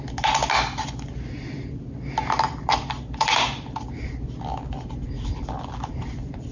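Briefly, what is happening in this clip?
Clicking and clattering of a small plastic item being handled, in two bursts, each ending in a sharp snap.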